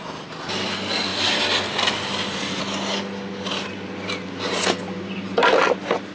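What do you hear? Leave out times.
Utility knife scoring the paper face of a drywall sheet in scraping strokes.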